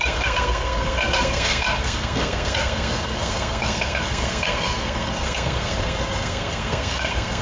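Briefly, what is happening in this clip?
Abacus belt conveyor running.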